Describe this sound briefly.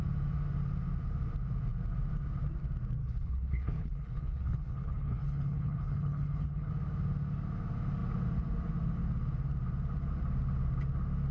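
An engine idling steadily with a loud, even low rumble.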